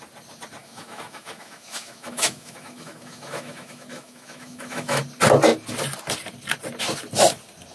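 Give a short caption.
Hands working leather on a wooden workbench: a utility knife drawn through the leather, the sheet shifted and folded, and tools set down.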